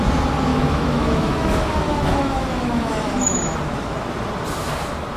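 Tram running on its rails, heard from inside the car: its motor whine falls in pitch as it slows, and the running noise dies down toward the end. A short hiss about four and a half seconds in.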